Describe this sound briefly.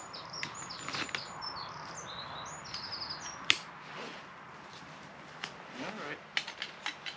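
Rustling of heavy tent fabric and sharp clicks as a tent is handled during setup.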